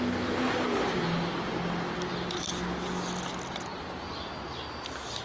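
Street noise of a passing motor vehicle, swelling to a peak about a second in and easing off, with a steady low hum and one sharp click about two and a half seconds in.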